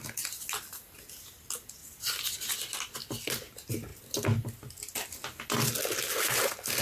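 Paper and a folded nylon tote rustling and crinkling as hands handle them, in short irregular rustles with a few light clicks. A busier stretch of rustling starts about five and a half seconds in.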